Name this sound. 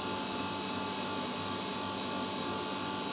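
hum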